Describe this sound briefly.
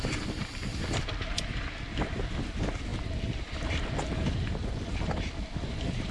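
Mountain bike rolling over a dirt singletrack: a steady low rumble of wind on the action camera's microphone and tyres on the trail, with the bike rattling in many short, scattered clicks.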